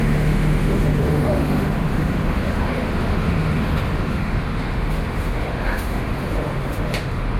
Beitou, Taipei - At the restaurant
At the restaurant entrance, Ordering, Traffic Noise, Binaural recordings, Sony PCM D50 + Soundman OKM II